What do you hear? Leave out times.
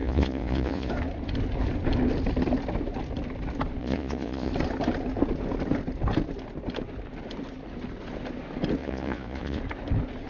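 An engine running steadily with a constant low hum, under a broad rushing noise such as wind or water.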